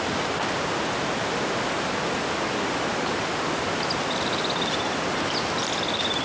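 Steady, even open-air hiss with no distinct source, broken in the second half by two short, rapid, high trills from a small bird.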